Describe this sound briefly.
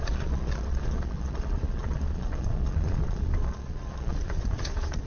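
Car driving slowly over a broken, potholed road, heard from inside the cabin: a steady low rumble of engine and tyres with scattered short knocks and rattles.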